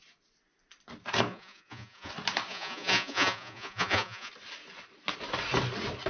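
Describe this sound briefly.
A cardboard parcel being handled and unpacked on a desk.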